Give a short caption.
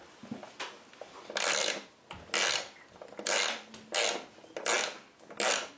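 A quarter-inch socket driver on an extension turning out refrigerator dispenser mounting screws.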